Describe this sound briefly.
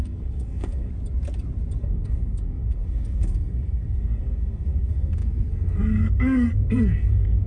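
Car-cabin road and engine rumble, growing louder as the car pulls away and gathers speed, with faint scattered ticks.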